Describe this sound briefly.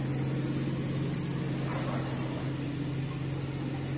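Fibre-opening machine running: a steady, strong low electric-motor hum over the rush of its blower as fluffy fibre is fed in and blown out.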